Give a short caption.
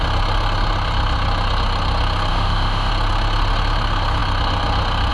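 Swaraj XM tractor's diesel engine running steadily with a fully loaded sand trolley hitched, its rear wheels dug into loose sand.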